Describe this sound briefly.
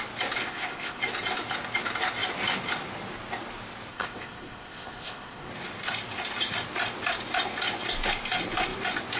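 A flat paintbrush scratching over the plastic body of a model locomotive tender, brushing on an oil-paint weathering wash in quick short strokes.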